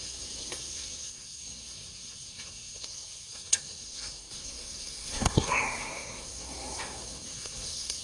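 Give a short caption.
Occasional sharp clicks and light metal knocks of an Allen key working the 5 mm bolts on the oil-line clip of a motorcycle engine.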